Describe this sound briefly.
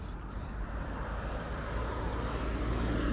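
A vehicle passing by.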